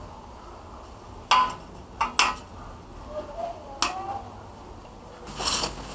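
A few short sharp clicks and taps from a gloved hand working a cable against the metal balcony railing and its fittings, followed near the end by rustling handling noise.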